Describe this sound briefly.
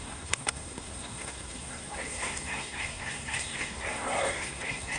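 Outdoor ambience of birds calling in rows of short repeated chirps over a steady high insect whine, with a few brief sharp clicks.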